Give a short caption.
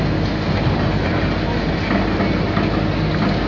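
Diesel engines of heavy demolition excavators running steadily under load, with scattered clatter of concrete being crunched and rubble falling.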